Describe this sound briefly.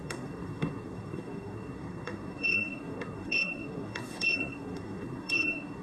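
Kaiweets KC602 clamp meter giving short, high key-press beeps as its buttons are pushed, each beep with a small click of the button. There are about ten beeps.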